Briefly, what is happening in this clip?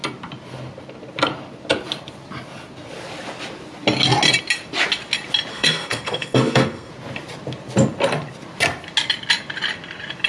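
Steel G-clamps being handled and screwed tight onto a wooden batten on a wooden workbench: a run of irregular clicks, knocks and clatters of metal against wood.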